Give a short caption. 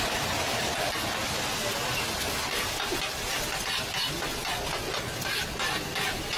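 Metal spatula chopping and scraping eggs and minced meat on a flat steel griddle: a rapid run of sharp clacks over the steady hiss of the food frying.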